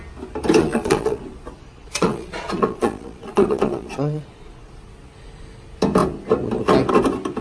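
Knocks and clicks of a bread machine's metal bread pan and its wire handle being handled and set down into the baking chamber: several separate knocks in the first half, a quieter stretch, then a few more near the end.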